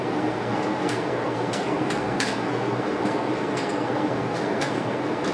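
Light, irregular clicks and ticks of bicycle cables and their housing being handled and pushed through the frame's cable guides, about nine in all, over a steady room hum.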